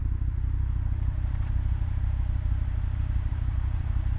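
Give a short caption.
Audi RS3's 2.5-litre five-cylinder turbo engine idling steadily.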